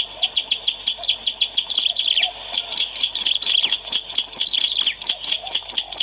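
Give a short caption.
Ciblek alang-alang, a prinia, singing nonstop.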